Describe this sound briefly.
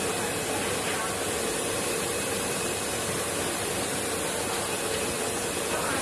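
Bank of ultrasonic cleaning tanks running.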